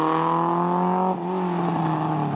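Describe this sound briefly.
Rally cars passing one after another at full throttle, engines revving hard and climbing in pitch through the gears, with a drop at each gearshift.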